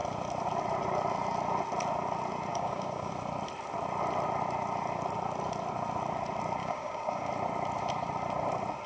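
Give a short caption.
Underwater ambient noise heard through a camera housing: a steady hiss.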